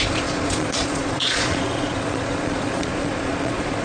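A few light, sharp clicks and a short rustle as fine-liner pens are handled over paper, the loudest click right at the start, then only a faint steady hum.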